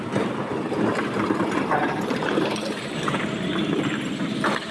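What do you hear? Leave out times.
A SANY excavator's diesel engine and hydraulics run with scattered rock clatter as the loaded bucket swings.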